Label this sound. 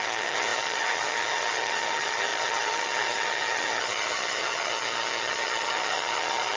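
white noise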